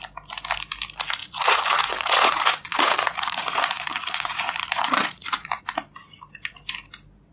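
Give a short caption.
Clear plastic packaging bag crinkling as it is handled and a small foam squishy toy is pulled out of it.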